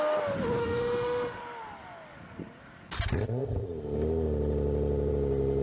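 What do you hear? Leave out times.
Lotus Evora's V6 through its sports exhaust, played back sped up so it sounds high and thin: the car accelerates hard through a run of upshifts, each rising note dropping back at the shift, fading as it pulls away.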